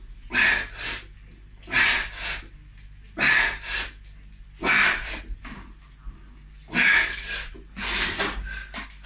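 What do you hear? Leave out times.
A man's heavy, forceful breathing under strain.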